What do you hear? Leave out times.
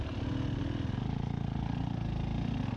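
KTM EXC 300 TBI single-cylinder two-stroke dirt bike engine under riding, its revs rising and falling constantly, with a few knocks from the bike over rough ground.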